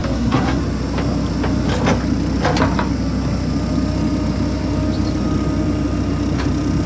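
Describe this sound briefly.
JCB 3DX backhoe loader's diesel engine running steadily as it digs and loads soil, with repeated metal clanks and knocks from the bucket and arm.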